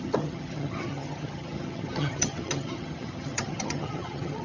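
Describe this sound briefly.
A handful of sharp clinks and knocks, irregularly spaced, over a steady background hum.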